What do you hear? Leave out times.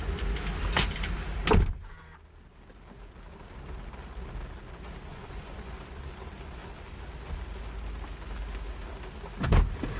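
Inside a parked car in the rain: a steady low hum from the running car.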